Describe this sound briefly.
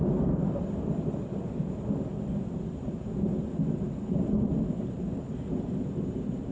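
Rolling thunder from a dry thunderstorm with no rain.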